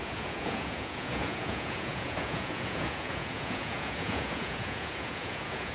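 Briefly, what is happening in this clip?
Hailstorm: hail and heavy rain falling hard, a loud, steady hiss full of small sharp hits of hailstones.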